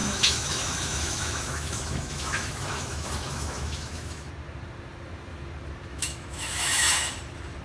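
Water running in a bathtub, a steady hiss that stops about four and a half seconds in. Near the end a short rushing swish: the shower curtain's rings sliding along the rod as the curtain is pulled open.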